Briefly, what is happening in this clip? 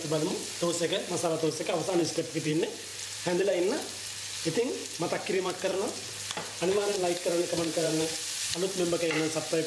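Sliced onion and green chilli sizzling in oil in a non-stick frying pan while a spatula stirs them, scraping the pan in repeated strokes. A steady low hum runs underneath.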